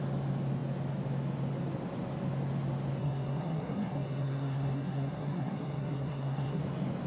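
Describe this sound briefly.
Double-decker regional train's wheels squealing to a stop.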